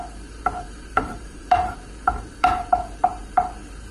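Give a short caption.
Watery homemade yogurt and oil heating in a nonstick frying pan.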